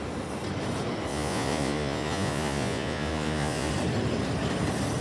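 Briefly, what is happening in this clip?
R142 subway train approaching and running past on an elevated steel track, its wheels clattering on the rails.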